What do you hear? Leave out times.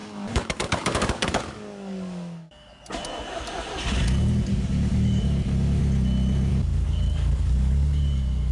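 VW Jetta 1.8T turbo four-cylinder on 2-step launch control: a rapid string of exhaust bangs and pops as the ignition cut holds the revs.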